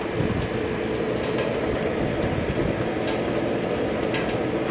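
Coal-stoker drive of a homemade pellet smoker running with a steady mechanical hum and a held tone, broken now and then by a few sharp clicks.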